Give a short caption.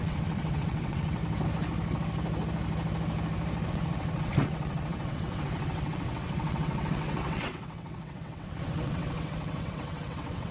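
Home-built bandsaw mill running steadily while a teak plank is fed through the blade and ripped lengthwise.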